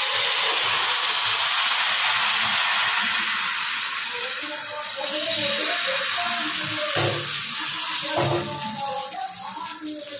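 Patishapta batter sizzling as it is poured onto a hot oiled non-stick pan: a loud hiss that starts at once and slowly dies down as the thin layer sets. Two short knocks come later, as the ladle touches the pan while spreading the batter.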